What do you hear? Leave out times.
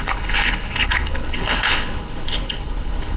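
Hands handling a small cardboard box and its small plastic and cable accessories: scattered light clicks and rustles.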